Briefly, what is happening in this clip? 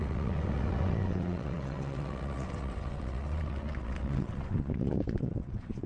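Atlas Copco QAS 150 generator's diesel engine running steadily.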